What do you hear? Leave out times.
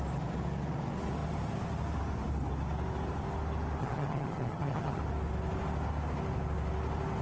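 Saen Saep canal express boat's engine running loud and steady under way.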